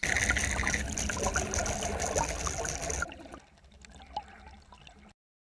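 Water splashing and trickling around a Tiemco Jumbo Cicada topwater lure, its wings paddling on the surface, with a low rumble underneath. It starts suddenly, drops much quieter about three seconds in, and cuts off abruptly near the end.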